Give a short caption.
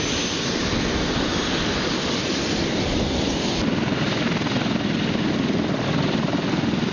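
Heavy low rumble with scattered clicks, like wind buffeting a microphone, beside a helicopter cockpit.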